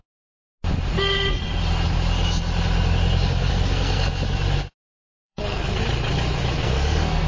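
A vehicle's engine running steadily as it drives, with a short horn toot about a second in. The sound cuts out completely twice for about half a second.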